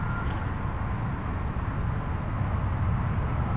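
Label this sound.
vehicle noise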